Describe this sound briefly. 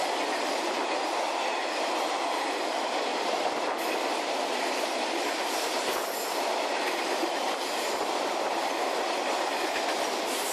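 Freight train hauled by two EF-class electric locomotives approaching and passing.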